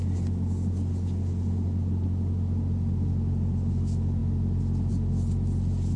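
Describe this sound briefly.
A steady low mechanical hum made of several even tones, with a few faint, light scratches of the crochet hook and yarn now and then.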